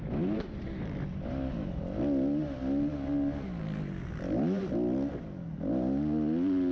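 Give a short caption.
Dirt bike engine heard from on board while riding a motocross track, its pitch climbing and dropping over and over as the throttle opens and closes.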